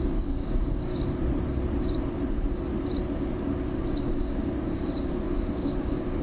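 Night-time insect chorus: a steady high-pitched trilling with faint short chirps about once a second, over a low background rumble.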